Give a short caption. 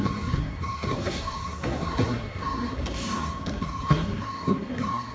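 Heil automated side-loader garbage truck working: its diesel engine runs throughout, with repeated sharp hisses and clanks from the air system and the lifting arm.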